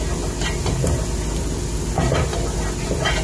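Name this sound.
frying pan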